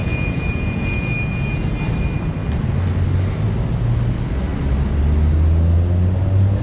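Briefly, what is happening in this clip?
Road traffic: a steady rumble of passing vehicles.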